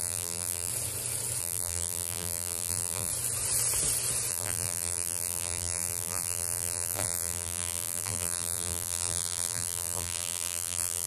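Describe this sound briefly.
Sliced beef and garlic sizzling in a hot wok, stirred with a wooden spatula that scrapes and knocks against the pan now and then. A steady low hum runs underneath.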